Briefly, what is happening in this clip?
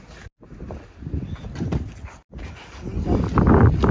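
Metal cab door and window of a JCB 3DX backhoe loader being opened and shut: scattered clanks and knocks, a few heavy thuds, and several short high squeaks of hinges and sliding frames.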